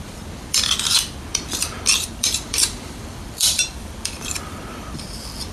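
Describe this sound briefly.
A metal butter knife scraping peanut butter off a metal spoon and against the rim of the peanut butter jar: a series of short metallic scrapes and clinks.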